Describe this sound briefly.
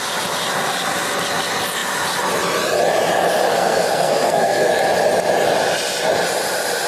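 Shop vac running with a steady whine and rushing air as its hose nozzle sucks residual coffee beans and grounds out of a coffee grinder's burr chamber and doser.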